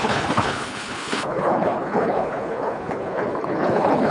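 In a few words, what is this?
jet engine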